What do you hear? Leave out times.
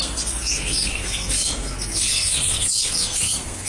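Many small caged birds chirping and calling together in an aviary, short high chirps overlapping without a break.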